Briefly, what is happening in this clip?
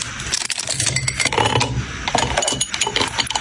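Plastic and glass makeup containers clicking, tapping and clinking as they are handled and set down one after another, many small knocks close together.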